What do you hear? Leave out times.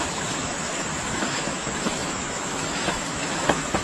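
Steady chorus of insects with a constant high-pitched hiss.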